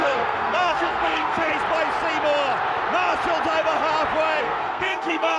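A television commentator calling a rugby league intercept run in a raised, high-pitched voice, over a steady stadium crowd noise.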